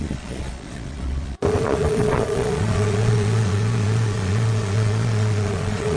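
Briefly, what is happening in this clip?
Motorboat under way: its engine runs with a steady low drone and a held higher hum, with wind on the microphone.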